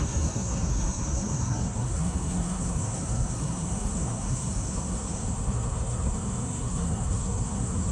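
Steady, high-pitched chorus of insects, its tone shifting slightly about one and a half seconds in and again near the middle, over a low steady rumble.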